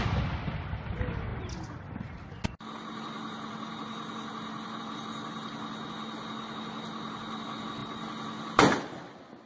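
Electrical blasts on power lines. A loud bang at the start trails off into rumbling over about two and a half seconds. A steady hum follows, then a second short, sharp bang near the end, as a live overhead line is worked with a hot stick.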